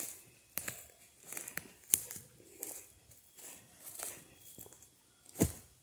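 Footsteps crunching through dry leaf litter on a forest floor: irregular steps, with a louder crunch about five seconds in.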